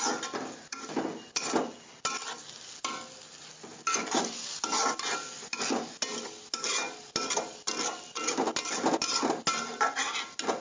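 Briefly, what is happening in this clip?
A metal spatula stirring and scraping vermicelli cooking in milk and sugar in a metal kadhai, with repeated clinks and scrapes against the pan. Under it runs a steady sizzling hiss from the hot, bubbling mixture.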